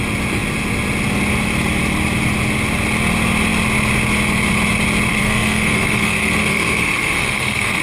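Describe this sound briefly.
Nine-cylinder radial engine of a CJ-6A/Yak-52 trainer heard from inside the cockpit, running steadily with a propeller hum.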